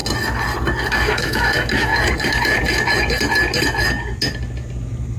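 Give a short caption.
Metal spoon stirring coffee in a ceramic mug.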